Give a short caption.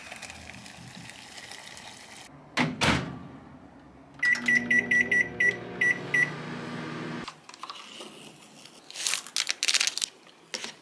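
Packaging crinkling and tearing and utensils clicking as an instant cup udon's lid and sauce sachets are torn open.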